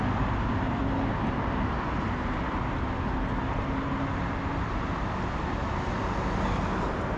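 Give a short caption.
City street traffic.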